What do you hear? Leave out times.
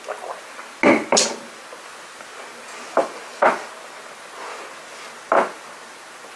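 A few scattered knocks and taps from hands handling things on a table, about seven in all.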